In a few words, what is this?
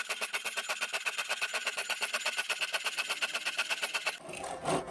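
wire saw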